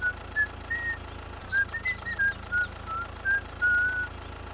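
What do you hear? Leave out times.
A tractor engine running at a steady idle.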